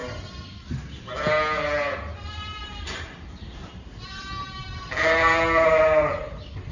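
Newborn lambs bleating, several separate calls, with the loudest and longest about five seconds in.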